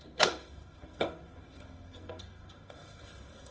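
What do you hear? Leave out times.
Metal parts of a motorcycle's rear wheel assembly knocking together as they are handled.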